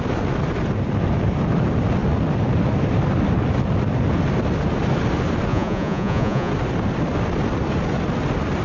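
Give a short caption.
Steady wind rumble on the microphone from riding a motor scooter at about 60 km/h, with the scooter's road and running noise mixed in.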